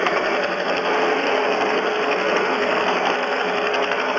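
Home sewing machine running steadily at speed while machine-quilting through a quilt with a darning foot: a rapid, even stitch clatter over a steady motor whine.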